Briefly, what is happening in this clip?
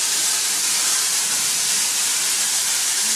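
Steady hiss of escaping steam from the Darjeeling Himalayan Railway steam locomotive No. 19, loud and even throughout, with faint voices behind it.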